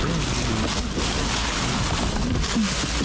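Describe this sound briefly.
Black plastic garbage bags rustling and crinkling as gloved hands pull them open and dig through the rubbish, a loud, dense, irregular crackle.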